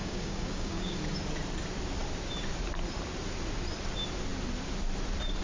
alto, field path, sunday church bells